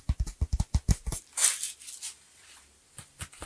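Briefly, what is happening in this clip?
Fast, close-miked ASMR tapping and rubbing by gloved hands on and around a microphone.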